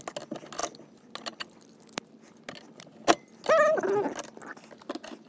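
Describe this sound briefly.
Metallic clicks and clinks of an open-end wrench working a nut and washers on a bolt through a dump cart's steel frame bracket.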